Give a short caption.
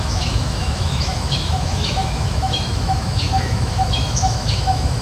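Outdoor ambience of many small birds chirping and twittering over a steady low rumble.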